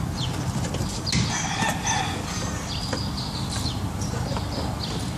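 Plastic dash trim being fitted by hand: one sharp click about a second in, as a part snaps into place, then faint high squeaks and rustles of plastic being handled.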